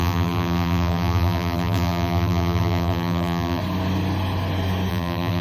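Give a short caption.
Kubota DC-70 combine harvester's diesel engine running under load while it cuts and threshes rice.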